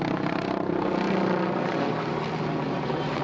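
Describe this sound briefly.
A formation flypast of two Alpha Jet twin-turbofan trainers and a Zivko Edge 540 propeller aerobatic plane.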